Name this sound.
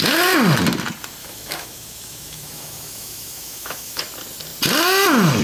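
cordless drill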